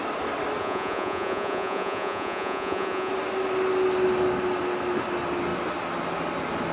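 Steady running noise inside the cabin of a Yurikamome rubber-tyred automated guideway train, with a motor whine that slowly falls in pitch.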